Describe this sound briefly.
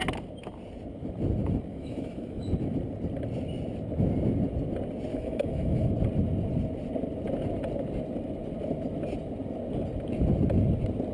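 Riding noise of a small automatic scooter on a rough concrete lane: a low, uneven rumble of engine, tyres and wind buffeting the microphone, with a few sharp knocks from bumps.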